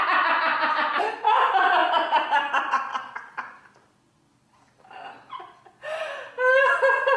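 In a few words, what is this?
laughter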